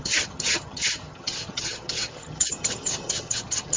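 Soft-bristled nail dust brush swept quickly back and forth over alcohol-sprayed natural fingernails. It makes a run of short swishes, about three or four a second, as the nails are brushed clean.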